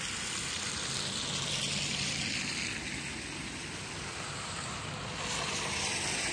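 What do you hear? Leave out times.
Cars driving past on a wet, slushy road, with tyre noise through the slush.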